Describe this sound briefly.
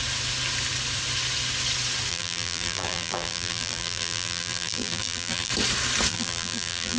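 Sliced onions and garlic sizzling steadily in avocado oil in an Instant Pot's stainless steel inner pot on the high sauté setting.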